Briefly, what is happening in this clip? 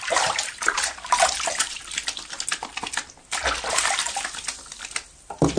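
Hands being washed in a filled wash hand basin.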